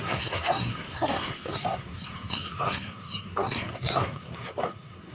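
Chickens calling: a steady run of short, high peeps, about two a second, with lower clucks, over soft scrapes and rustles of soil being pressed into a plastic nursery bag.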